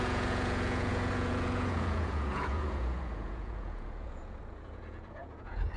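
Belarus tractor's diesel engine working hard under load as it drags a disc harrow, its note dropping about one and a half seconds in and then fading as it pulls away. A couple of short dull thumps near the end.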